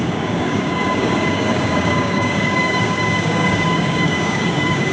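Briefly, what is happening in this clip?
ÖBB Cityjet electric multiple unit (Siemens Desiro ML) arriving at a station platform. As it slows.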